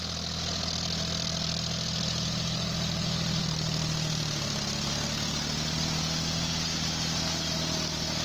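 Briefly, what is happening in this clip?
John Deere 5050D tractor's three-cylinder diesel engine running steadily under load while pulling a rotavator through wet paddy soil.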